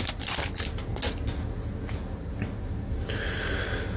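Foil wrapper of an Upper Deck hockey card pack crinkling as it is torn open, a cluster of short sharp crackles in the first second or so, then only faint handling of the cards.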